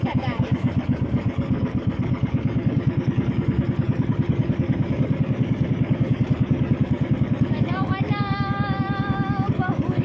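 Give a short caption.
Outrigger boat's engine running steadily underway, with an even, rapid pulsing beat.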